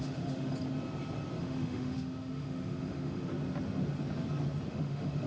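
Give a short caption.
Diesel engine of a Volvo tracked excavator running steadily.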